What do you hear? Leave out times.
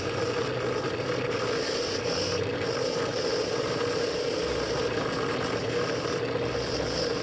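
A drill press spins a wire cup brush with a steady motor hum while the brush scrapes against a steel adjustable wrench to strip its rust.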